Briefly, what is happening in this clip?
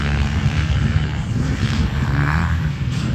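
Several motocross dirt bikes running on the track, their engines revving up and down as they ride past in a continuous drone.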